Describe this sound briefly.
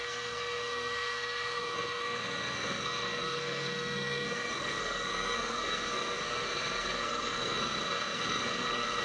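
Benchtop milling machine's spindle running with a steady whine while a counterbore is cut into a metal block.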